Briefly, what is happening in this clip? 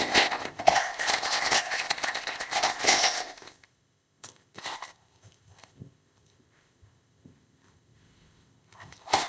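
Hands rummaging through clutter.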